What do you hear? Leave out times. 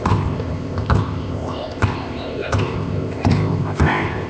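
A basketball is dribbled on a gym court.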